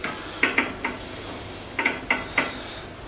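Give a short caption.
Metal cover on the headstock end of a Vevor MX-S716G mini lathe being handled and opened.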